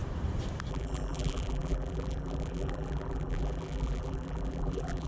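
Steady low rumble of a running vehicle engine, with a few light clicks and a short hiss about half a second in.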